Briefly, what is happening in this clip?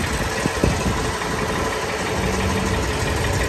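Low rumble of a vehicle engine idling, with wind buffeting the microphone in irregular gusts.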